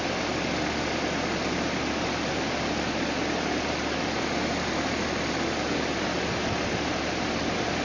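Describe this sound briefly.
New Payne central air conditioner condenser unit running: its top fan blowing steadily with a low hum underneath.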